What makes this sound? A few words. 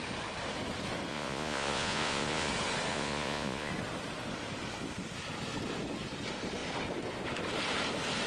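ocean waves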